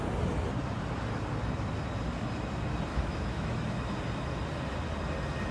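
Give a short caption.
Alstom Citadis 302 low-floor tram passing on street track, a steady running hum and rumble mixed with the noise of the street.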